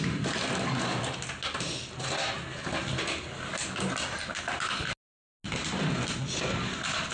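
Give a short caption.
A long wooden paddle stirring thick, sticky dodol in a large metal pan.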